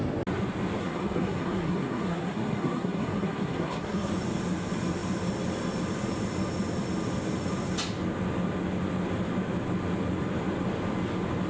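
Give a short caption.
Electric rack-railway railcar heard from inside the car, pulling away.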